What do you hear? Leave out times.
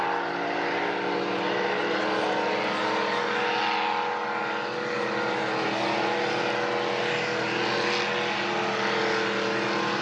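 Several racing boats' high-horsepower engines running flat out, a loud steady drone with more than one pitch at once that slowly shifts.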